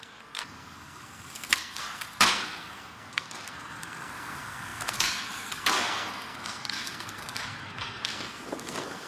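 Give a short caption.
Skateboards on concrete: wheels rolling, with repeated sharp clacks of boards popping and landing.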